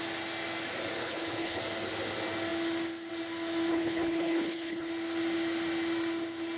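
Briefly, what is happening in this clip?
Twin routing spindles of an AXYZ 4010 CNC router running and cutting sheet material: a steady motor hum over a broad cutting and rushing noise.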